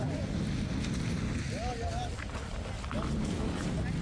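Wind rumbling on the microphone, with faint voices in the background.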